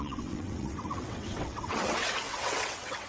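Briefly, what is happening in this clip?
Birds calling in short, repeated chirps over a low rumble.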